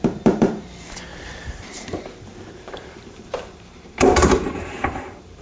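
Door handling: two sharp clicks, then a loud thump a little after four seconds in.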